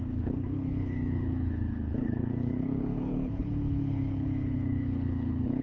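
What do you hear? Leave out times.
Kawasaki Ninja 400 parallel-twin engine running under way, its note rising and falling several times as the throttle is opened and eased.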